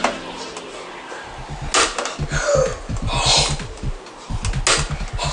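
Pie Face game's plastic handle being turned one click at a time: separate sharp plastic clicks, a faint one at the start and two loud ones about two and five seconds in, each time with the spring-loaded hand holding back. A brief soft voice sound falls between the second and third click.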